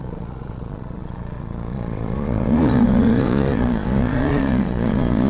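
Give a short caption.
KTM RC 390's single-cylinder engine running on the move.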